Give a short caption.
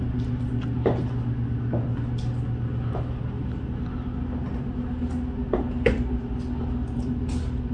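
Irregular light clicks and knocks from a shoe being handled and put on, over a steady low hum.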